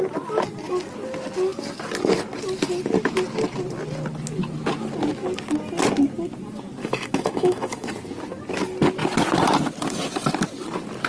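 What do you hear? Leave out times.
Plastic and cardboard toy packaging being handled and opened by hand: scattered clicks, crinkles and knocks throughout.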